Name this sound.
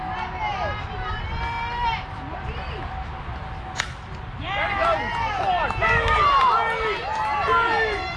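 softball bat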